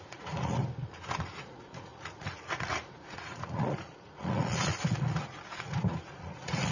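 Plastic cling film crinkling and crackling in irregular bursts as it is peeled by hand off a bowl.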